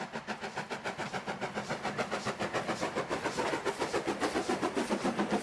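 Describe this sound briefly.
Model railway goods trains running over the track: rapid, regular clicking of wheels over rail joints with a steady rattle of the wagons.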